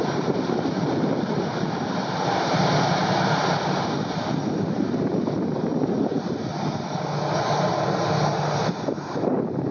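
Airbus A321-211's CFM56-5B turbofan engines running at taxi power as the airliner rolls by: a steady jet rush with a thin high whine above it.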